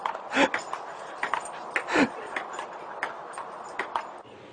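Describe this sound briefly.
Table-tennis ball clicking on the table in a quick, uneven rally, with a couple of short falling yelps.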